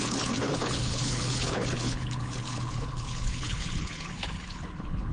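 Water spraying from a boat's coiled washdown hose onto the deck. A steady low hum stops about three and a half seconds in, and the spray dies away near the end.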